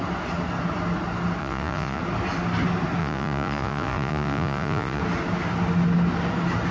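Tokyo Metro Ginza Line subway train running through a tunnel, heard from inside the car: a steady rumble with a low hum.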